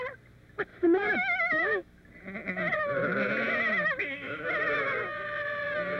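A lamb bleating twice in a quavering voice, then several sheep bleating together in long, overlapping calls from about two and a half seconds in.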